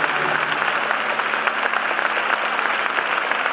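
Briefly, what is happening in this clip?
A large theatre audience applauding, a dense and steady clapping.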